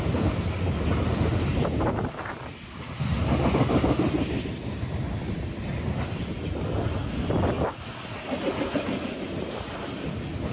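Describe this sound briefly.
Freight train tank cars rolling past close by: a continuous heavy rumble of steel wheels on rail, broken by repeated knocks as the wheels cross rail joints.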